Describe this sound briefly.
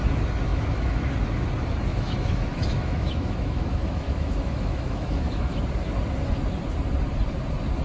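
Railway platform ambience with a steady low rumble while a Zentralbahn electric train stands at the platform, and a few faint ticks.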